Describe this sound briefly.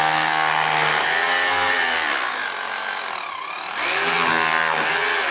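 Electric hammer drill in hammer-only mode with a flat chisel bit, chipping a pre-cut groove out of a brick wall. The motor and hammer action run loud, with pitch rising and falling as the bit bites.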